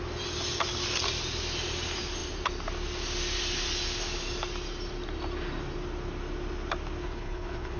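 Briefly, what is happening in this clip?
Telehandler's diesel engine running steadily, a low rumble with a constant hum, with about seven sharp clicks scattered through it and a few short swells of hiss.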